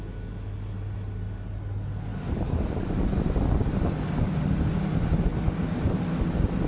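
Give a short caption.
Intercity train hauled by a V63 'Gigant' electric locomotive running, heard on board: a steady low hum.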